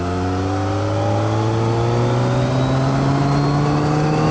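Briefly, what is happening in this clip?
Road vehicle's engine heard from on board with wind and road noise: the engine note sinks slowly as the vehicle eases off and slows.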